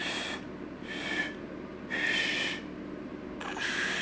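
Failed finger-whistle attempts: four short, breathy blasts of air blown through fingers held in the mouth, with no clear whistle tone, just sounding like breathing out.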